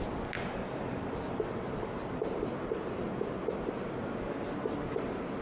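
Marker pen writing on a whiteboard: faint strokes with a handful of light, separate taps as the pen touches the board.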